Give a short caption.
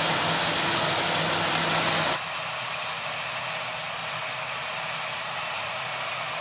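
John Deere W550 combine harvester and a John Deere tractor with grain trailer running side by side while the combine unloads on the move.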